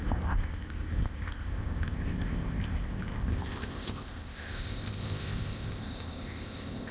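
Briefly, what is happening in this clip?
Motor kayak under way on its battery-powered motor: a steady low hum with a faint high whine and water noise.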